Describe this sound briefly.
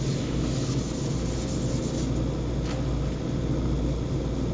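Dry-erase marker drawing on a whiteboard: faint scratchy strokes with a few light taps, over a steady low hum.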